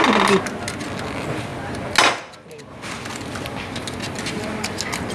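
Metal clatter and knocks from hand work on an escalator drive motor's brake disc, with one sharp knock about one and a half seconds in.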